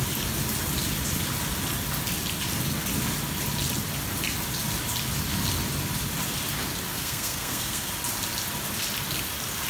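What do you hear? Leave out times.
Rain falling on a car's roof and windscreen, heard from inside the cabin as a steady patter with individual drops ticking on the glass.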